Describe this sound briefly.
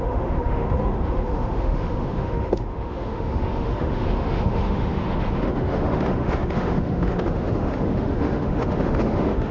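Wind rushing over an action camera's microphone together with road noise from a bicycle riding at speed.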